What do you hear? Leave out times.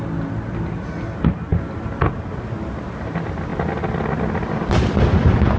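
Fireworks display.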